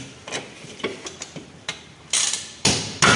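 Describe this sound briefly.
Hammer blows on the engine-mount stud bolt of a 50cc cub motorcycle, knocking it out of its seat.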